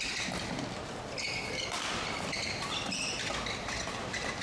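Badminton doubles rally: rackets striking the shuttlecock with sharp hits every second or so, mixed with shoes squeaking on the court mat.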